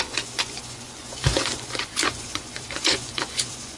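Irregular sharp clicks and taps of hands handling and turning a plastic litter-box motor unit and fingering its plastic parts, about a dozen in all, with one duller knock about a second in.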